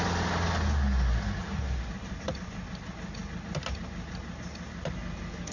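Peugeot 307's 1.6 HDi four-cylinder turbodiesel, heard from inside the cabin, dropping from a high rev to a steady idle about a second in. A few sharp clicks sound over the idle.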